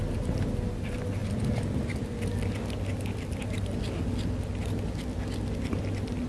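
Cat chewing a praying mantis: faint, irregular small crunching clicks of teeth on the insect's body.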